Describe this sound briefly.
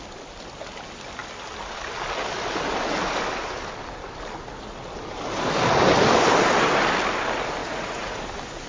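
Ocean waves surging and washing, a steady rush of noise that swells and falls slowly.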